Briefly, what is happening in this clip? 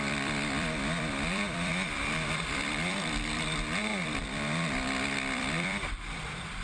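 Dirt bike engine revving hard on a steep hill climb, its pitch rising and falling again and again.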